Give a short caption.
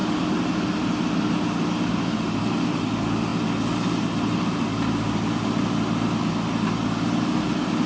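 JCB 3DX backhoe loader's diesel engine running steadily as the backhoe arm digs soil and rubble.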